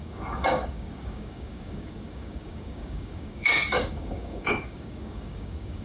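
A few light clinks of a metal measuring spoon against a ceramic mug as water is scooped out: one about half a second in, then three more in quick succession around three and a half to four and a half seconds in, over near silence.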